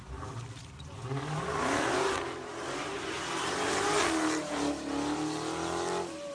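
Dodge Charger Hellcat's supercharged V8 revving hard through a burnout, the rear tyres spinning. The engine pitch climbs and wavers, holds high for a while, then drops near the end as the throttle comes off.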